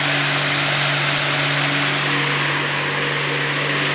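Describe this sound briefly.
1901 General Electric 'pancake' electric fan running at speed: a steady low hum from its rebuilt motor under the even rush of air from its blades.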